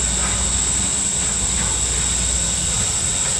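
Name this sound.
steam locomotive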